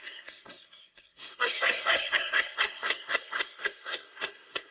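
High-pitched laughter: rapid runs of short giggles, a brief run at the start and a longer one from about one and a half seconds in that trails off.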